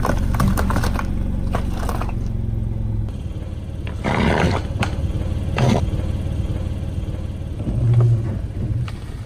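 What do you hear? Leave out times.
A car's engine running slowly while its tyre rolls over and crushes brittle objects: a string of sharp cracks and snaps over a low engine hum.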